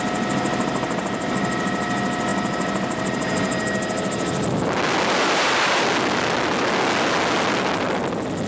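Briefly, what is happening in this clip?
Helicopter cabin noise: a steady engine and rotor drone with high steady whine tones.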